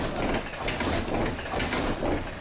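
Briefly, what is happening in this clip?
Water-wheel-driven vertical sash saw (oppgangssag) running.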